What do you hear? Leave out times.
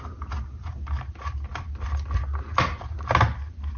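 Hex driver turning a small screw into an RC car's plastic chassis: scattered light clicks and ticks of metal on plastic.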